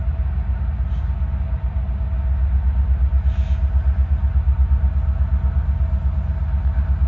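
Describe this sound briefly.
Low, steady rumble of an approaching freight train's diesel locomotives, with a few faint clicks scattered through it.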